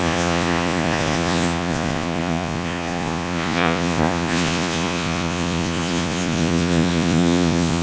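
Steady rumble and hum of a railway station platform with trains standing by, with a few sharp knocks about three and a half seconds in and again near the end.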